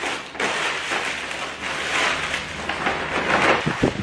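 Plastic bag rustling and crinkling as it is handled and opened, with a couple of soft thumps about four seconds in.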